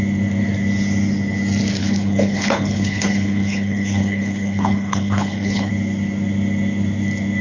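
Steady low hum with a thin high whine above it, and a few faint, scattered clicks and crinkles.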